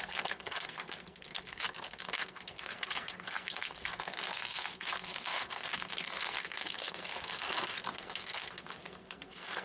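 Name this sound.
plastic packaging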